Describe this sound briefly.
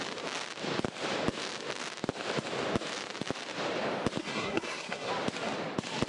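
Fireworks display: aerial shells bursting and crackling in a dense, continuous barrage.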